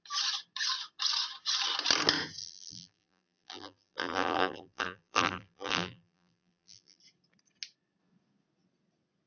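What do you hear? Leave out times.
Hand-cranked cast-metal meat grinder being taken apart.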